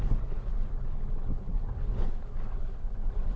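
Steady low drone of a truck's engine and tyres on the road, heard from inside the cab while driving, with a couple of faint knocks about halfway through.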